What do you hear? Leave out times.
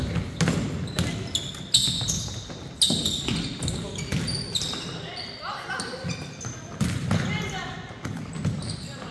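Basketball game in a gym: a ball bouncing on the hardwood floor, with many short knocks amid players' and spectators' voices and calls, echoing in the large hall.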